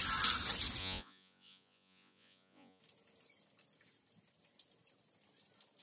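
Steady, even rushing noise like running water or rain that cuts off abruptly a little over a second in, followed by near silence with a few faint ticks.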